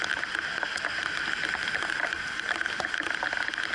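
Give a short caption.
Heavy rain pouring onto a flooded road, a steady dense patter of drops, with traffic passing through the water.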